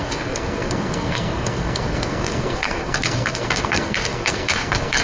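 Hockey stick tapping a ball on asphalt while stickhandling: a run of sharp clicks that grows quicker from about halfway, over a steady low background noise.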